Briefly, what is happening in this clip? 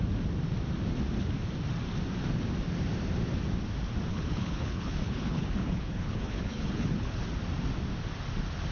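Wind buffeting the microphone over the steady rush of breaking surf.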